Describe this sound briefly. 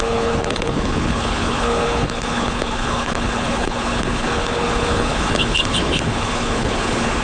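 Kawasaki ZX-25R's 250 cc inline-four running through its stock exhaust while riding: the engine note climbs slowly in pitch and falls back several times as the throttle is rolled off and gears change, over a steady rush of wind and road noise.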